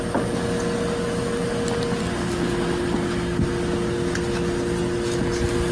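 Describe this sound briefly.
Steady engine and road hum inside a moving car.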